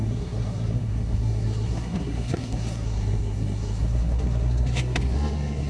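A motor running steadily with a low hum, its pitch shifting slightly about five seconds in, with a couple of light clicks about four and a half seconds in.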